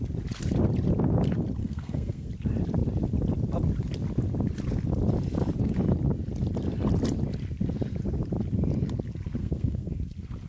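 Hands sloshing and digging through shallow muddy water and mud, with irregular splashes and squelches as fish are grabbed.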